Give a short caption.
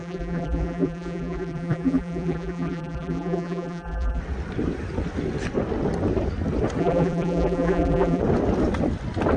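Several outboard motors idling at low speed as the boat moves off slowly, a steady low rumble, with wind buffeting the microphone.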